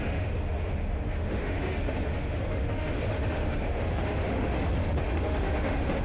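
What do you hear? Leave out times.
Freight train cars rolling past close by: a steady, loud noise of steel wheels running on the rails.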